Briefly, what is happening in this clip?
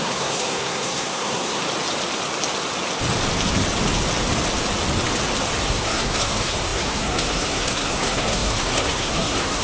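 Heavy rain falling steadily, an even hiss of drops on hard surfaces.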